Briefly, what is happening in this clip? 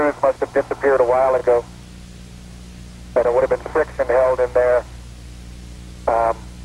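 Voices talking over a narrow, tinny space-to-ground radio link, in short exchanges with gaps, over a steady low hum.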